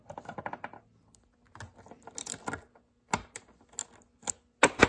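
Small metal derailleur parts clicking and clinking as they are worked apart by hand. There is a quick run of small clicks at the start, another cluster near the middle, then several separate sharper clicks and knocks.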